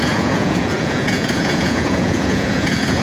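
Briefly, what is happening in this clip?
Freight cars (covered hoppers, boxcars and tank cars) pounding past over a road crossing at speed.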